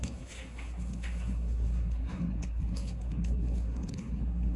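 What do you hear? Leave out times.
Plastic parts of a transforming Megatron robot toy clicking and snapping as its joints and panels are folded by hand, with scattered sharp clicks and handling rubs.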